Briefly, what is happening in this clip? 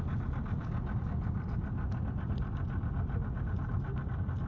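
Boat engine idling steadily, with a fast, even pulse.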